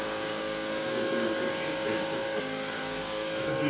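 Steady electrical hum and hiss of running equipment, holding several constant tones, with faint voices murmuring underneath.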